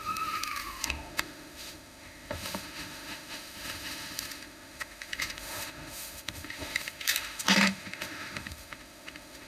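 Small clicks, taps and rustles of hands working paper planner pages, stickers and a hand-held tape dispenser. A brief rising-and-falling squeak comes near the start, and a couple of sharp crackles come about six and a half to seven and a half seconds in, the loudest sounds here.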